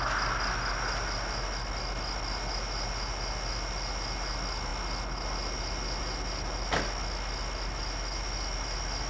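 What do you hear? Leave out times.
Insects trilling steadily outdoors, a high-pitched, evenly pulsing chirr.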